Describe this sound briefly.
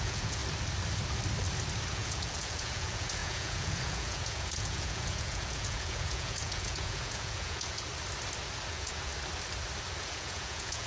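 Steady rain falling through a thunderstorm, with thunder rumbling low throughout.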